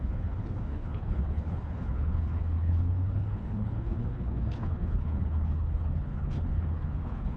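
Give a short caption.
Urban road traffic passing close by.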